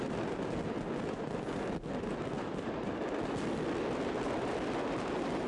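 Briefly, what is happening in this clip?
Masses of fireworks set off by a fire in a fireworks storage depot, crackling and banging in a continuous dense barrage with no let-up.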